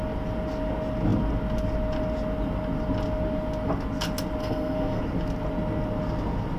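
Interior running noise of a JR West 683 series limited-express electric train at speed, heard inside a motor car: a steady low rumble of wheels on rail with a constant high hum and a few light clicks.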